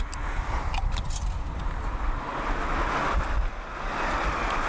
Staré Mesto, Slovenská republika - public transportation
Bratislava, Slovakia